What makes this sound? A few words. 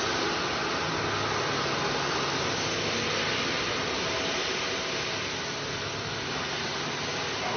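machinery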